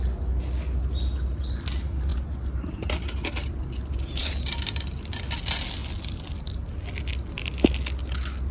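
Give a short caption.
Cats crunching dry kibble and nosing it around in glass bowls, with small clinks of food and teeth against the glass.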